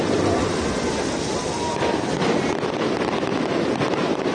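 Aerial fireworks bursting overhead: a steady, dense crackle of many quick sharp pops from glittering shell stars, with no break.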